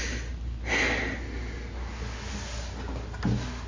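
A woman breathing out audibly twice, once at the start and again about a second in, over a faint steady low hum.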